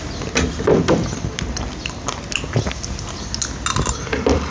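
Chewing and mouth sounds of people eating noodles from spoons, with scattered short smacks and clicks, the sharpest about a second in and just before the end.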